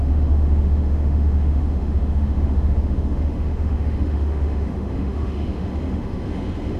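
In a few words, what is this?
traffic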